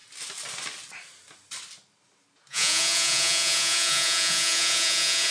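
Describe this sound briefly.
Plastic vapor barrier and fiberglass insulation being cut and pulled back, crinkling and tearing in uneven bursts.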